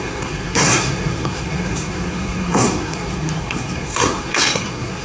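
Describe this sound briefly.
Tennis ball being struck by a racket and bouncing on a hard court during a groundstroke drill.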